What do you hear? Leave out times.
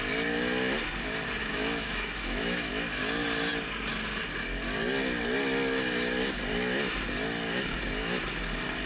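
Off-road motorcycle engine revving hard and repeatedly, its pitch climbing and dropping again and again as it is ridden through the gears over rough desert terrain, with a steady low rumble underneath.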